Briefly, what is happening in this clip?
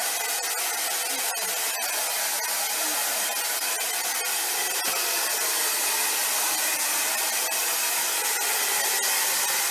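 Hand-held hair dryer blowing steadily.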